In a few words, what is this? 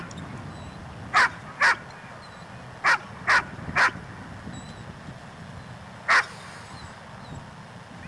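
dog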